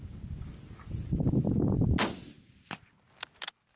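A single shot from a WWII-era bolt-action military rifle, one sharp crack a little past halfway that dies away quickly. About a second of low rumbling comes just before it, and a few brief sharp clicks follow.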